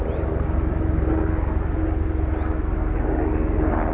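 A distant engine droning steadily over a low rumble, its faint hum rising out of the background through the middle and fading near the end.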